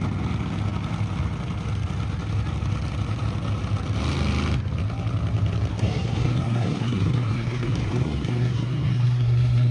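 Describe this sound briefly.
Monster truck engine running and revving in a deep, steady drone that swells and eases.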